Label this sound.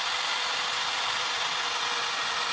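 electric drill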